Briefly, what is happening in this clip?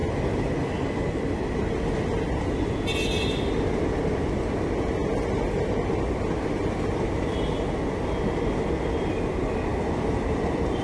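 Express passenger train running through without stopping.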